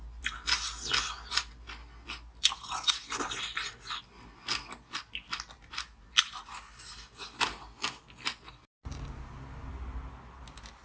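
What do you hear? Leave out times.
Crunching and chewing of ice.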